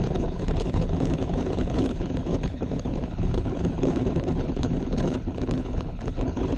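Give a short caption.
Traxxas LaTrax SST RC truck driving over pavement, grass and gravel, heard from a camera on its body: the electric motor's whine rises and falls with the throttle over a heavy rumble of tyres and chassis.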